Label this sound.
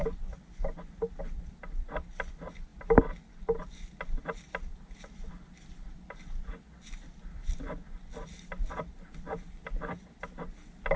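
footsteps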